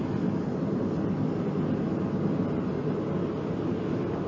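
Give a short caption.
Gas forge burner freshly lit and running, giving a loud, steady, low rushing noise of burning gas.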